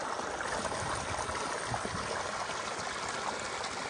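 Irrigation water pouring steadily out of an outlet and splashing onto the soil of a field channel.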